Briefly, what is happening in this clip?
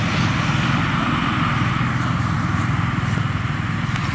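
A steady, low engine drone that runs evenly, with no rise or fall in pitch.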